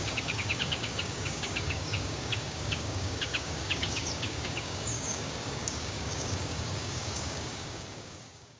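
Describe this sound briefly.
Birds chirping in many short, high calls over a steady outdoor hiss.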